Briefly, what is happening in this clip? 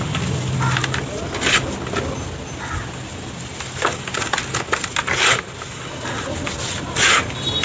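Dry cement balls squeezed and crushed by hand, crumbling into gritty powder: irregular crunching and rubbing with several sharper cracks.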